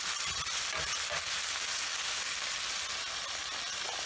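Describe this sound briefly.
Prawns and chicken sizzling in a nonstick frying pan with a steady hiss, stirred with a spatula that clicks and scrapes against the pan many times.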